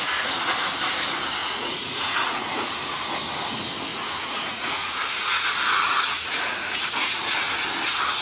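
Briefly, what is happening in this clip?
Steam cleaner nozzle jetting steam over a car's engine bay: a continuous loud hiss that wavers as the nozzle moves.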